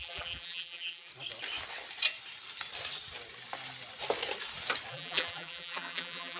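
Gritty scraping and crackling of sand and gravel being worked by hand, with a few sharp knocks of iron tools or stones during manual sand mining.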